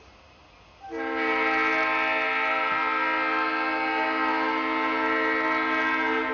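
Multi-note air horn of an approaching EMD E8 passenger locomotive, one long steady blast that comes in suddenly about a second in. Near the end it drops to a quieter level while still sounding.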